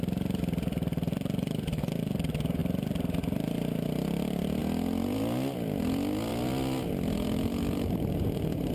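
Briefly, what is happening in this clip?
KTM LC4 620's single-cylinder four-stroke engine running hard off-road, its pitch swinging up and down as the throttle opens and closes.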